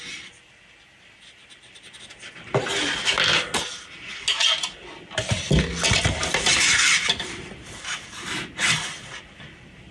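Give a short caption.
Hands rustling and sliding black cardstock over a craft mat.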